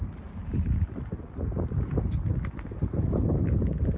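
Wind buffeting the microphone: an uneven low rumble that swells and fades, with a few faint ticks.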